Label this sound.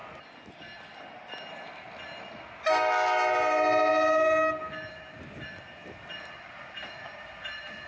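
train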